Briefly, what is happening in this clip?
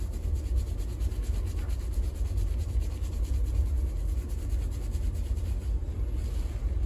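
Fingers vigorously scrubbing shampoo lather into wet hair and scalp, a continuous fast rubbing of hands through the foam, with a steady low rumble underneath.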